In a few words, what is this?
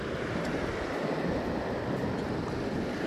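sea waves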